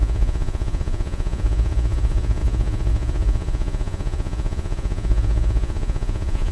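Room tone: a low hum that comes and goes under a steady faint hiss, with no distinct events.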